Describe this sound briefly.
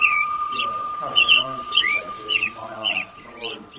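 Rapid bird-like twittering chirps.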